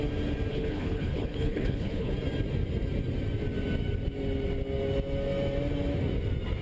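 Race car engine heard from inside the cabin at speed, running hard at steady revs with only small shifts in pitch, over a heavy rush of road and tyre noise on a wet track.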